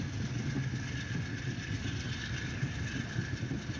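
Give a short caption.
Passenger train running at speed, heard from aboard a carriage: a steady rumble and hiss of wheels on rail.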